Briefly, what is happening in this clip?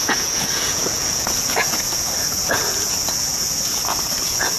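Steady high-pitched buzzing of an insect chorus. Scattered sharp clicks and knocks of a knife cutting and prying open a roasted durian's husk.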